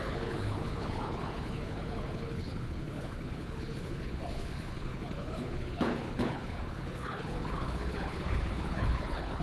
苗北公有零售市場, 苗栗市 - Outside the market
Outside the market, Street vendors, Traffic sound